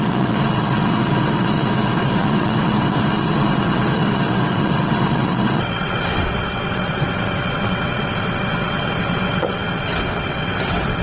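Fire engine's engine idling with a steady hum whose tone shifts abruptly about five and a half seconds in, with a few light clicks and knocks in the second half.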